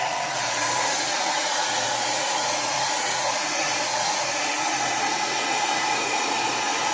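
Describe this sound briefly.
Handheld hair dryer blowing steadily with a faint motor whine, drying freshly applied photo emulsion on a silk-screen mesh.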